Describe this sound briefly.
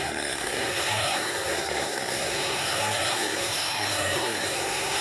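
Stihl two-stroke chainsaw cutting through palm trunks at full throttle.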